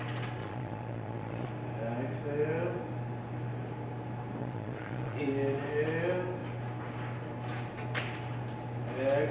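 Brief, low voices talking in snatches over a steady low hum, with one sharp click a little after seven and a half seconds in.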